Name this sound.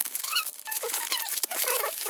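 foil wrapper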